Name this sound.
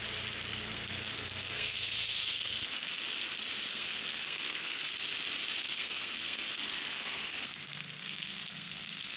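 frying food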